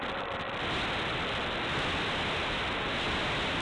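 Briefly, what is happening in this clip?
Kawasaki KH350 air-cooled two-stroke three-cylinder engine running loud and crackly through aftermarket silencers, its revs raised and let fall back several times.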